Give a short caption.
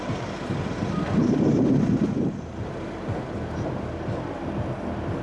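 Outdoor ambience of a steady engine rumble, such as traffic or an idling vehicle.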